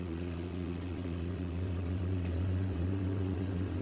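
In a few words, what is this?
truck engine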